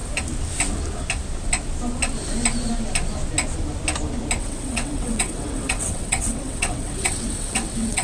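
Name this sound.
ticking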